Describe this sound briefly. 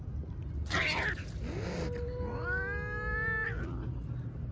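Domestic cat meowing.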